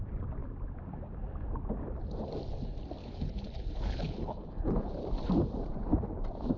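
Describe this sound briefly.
Wind rumbling on an action camera's microphone, with water splashing from paddle strokes on a stand-up paddleboard.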